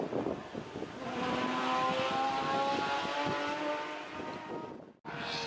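Porsche 997 GT3 rally car's flat-six engine accelerating hard as the car moves away, its note rising steadily in pitch. About five seconds in the sound cuts off abruptly, and another rally car's engine follows.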